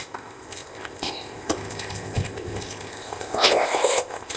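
Close-up eating sounds: fingers squishing through rice and curry with small wet clicks, then a loud slurp at the mouth about three and a half seconds in.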